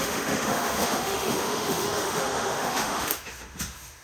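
Handheld butane torch flame hissing steadily as it is played over the surface of freshly poured wet acrylic paint. It cuts off about three seconds in.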